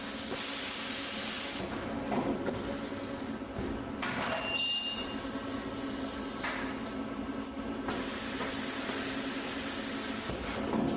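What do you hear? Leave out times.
Multi-head ultrasonic spot welding machine working on plastic car dashboard air ducts: a steady mechanical hum under long stretches of loud hissing noise.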